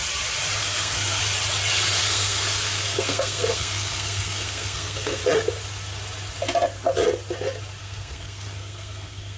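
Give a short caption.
Canned beef ravioli in tomato sauce sizzling as it is poured into a hot nonstick frying pan.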